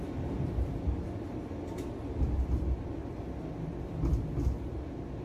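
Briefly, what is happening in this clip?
Cabin noise aboard a TTC Bombardier Flexity Outlook low-floor streetcar on the move: a steady low rumble, with a few short, heavier low thumps.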